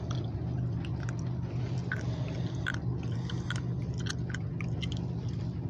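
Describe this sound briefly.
Raindrops ticking irregularly on the car's windshield and roof, heard from inside the cabin, over a steady low hum.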